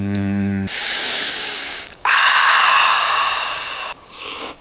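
A man hums a short 'mmm', then blows on a forkful of hot instant noodles to cool them: one soft breath, then a longer, louder blow that fades away, and a short breath near the end.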